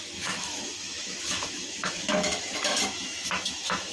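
Knife chopping a tomato on a wooden cutting board: about six sharp knocks of the blade on the board, a single one about half a second in, then a quicker cluster over the last two seconds.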